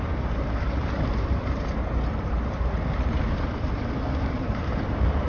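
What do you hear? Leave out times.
Car driving at a steady pace, heard from inside the cabin: a constant low rumble of engine and road noise.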